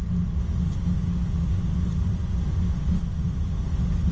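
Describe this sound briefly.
Steady low rumble inside a heavy airliner's cockpit as it rolls along the ground after landing and turns onto a taxiway.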